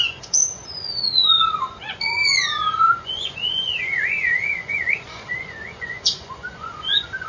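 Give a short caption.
Songbirds singing.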